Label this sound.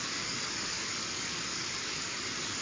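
rain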